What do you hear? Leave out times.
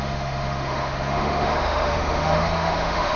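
A John Deere 6620's six-cylinder turbo diesel engine running at about 1300 to 1700 rpm, heard from the cab.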